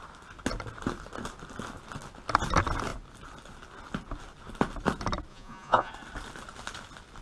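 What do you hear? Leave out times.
Plastic film and brown packing tape around a parcel crinkling and tearing as it is pulled open by hand, with irregular rustles and scattered small knocks.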